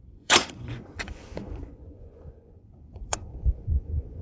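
AR-15 rifle being handled and readied on a shooting bench: a sharp metallic clack about half a second in, a few lighter clicks after it, and one more sharp click a little past halfway, with low rumbling handling noise near the end.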